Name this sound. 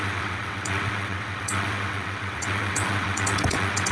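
mouse clicks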